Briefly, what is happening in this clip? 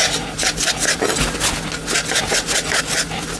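Chef's knife slicing bell peppers into strips on a wooden cutting board.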